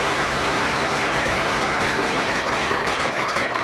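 Audience applauding: loud, dense clapping that starts to thin out near the end.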